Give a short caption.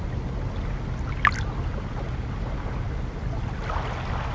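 Small waves of a calm sea lapping and washing over a pebble shore, over a steady low rumble.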